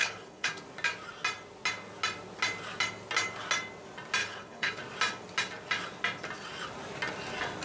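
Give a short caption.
Taka-tak.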